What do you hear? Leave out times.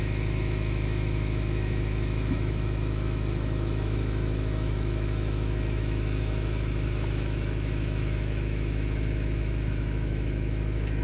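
A boat's engine running steadily at low trolling speed, an even drone that holds one pitch throughout, with a hiss of water and wind over it.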